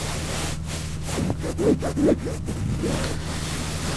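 Fabric rustling and rubbing close against the microphone in a few scratchy strokes around the middle, over a steady low hum.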